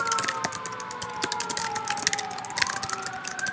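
An emergency vehicle siren wails in slow sweeps. Its pitch falls gradually and then rises again near the end, over the rapid clicking of computer keys being typed.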